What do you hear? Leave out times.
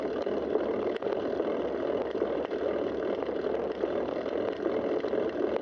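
Steady wind and tyre rolling noise picked up by a bicycle-mounted camera while riding on a paved trail.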